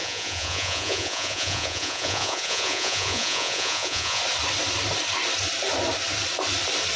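A spice paste frying in oil in a kadai, sizzling steadily, with a wooden spatula scraping and stirring it around the pan. The paste is being fried down until it dries and the oil separates.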